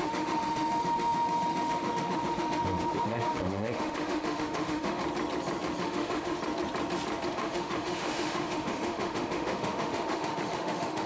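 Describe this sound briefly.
CNY E960 embroidery machine test-stitching a design, its needle going in a fast, even rhythm.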